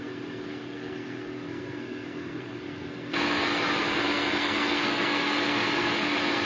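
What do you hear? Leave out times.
Cooling fans of a 12-volt Peltier cooling module running with a steady whir and hum.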